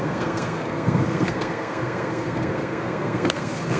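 Car heard from inside the cabin while driving: steady engine and tyre rumble with a few faint ticks.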